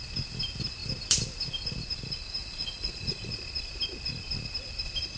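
Night forest insects trilling steadily at a high pitch, with a short chirp repeating about once a second. A single sharp click comes about one and a half seconds in.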